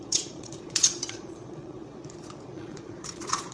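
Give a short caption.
Eggshell clicking and crackling as a cracked egg is pulled open over a bowl.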